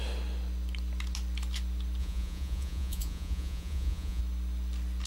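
A few faint, isolated clicks from a computer mouse and keyboard in use, over a steady low electrical hum.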